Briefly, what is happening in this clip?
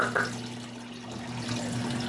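Aquarium water running steadily, in the way of a filter outflow, over a low electrical pump hum.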